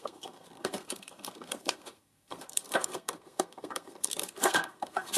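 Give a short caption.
Foil wrappers of Pokémon booster packs crinkling and rustling as the packs are handled.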